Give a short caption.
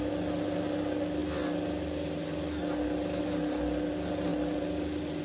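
Bench polisher's cloth buffing wheel spinning with a steady motor hum, while a small black fountain-pen part is held against it, rubbing with a scratchy hiss.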